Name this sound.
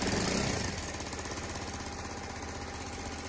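motorcycle engine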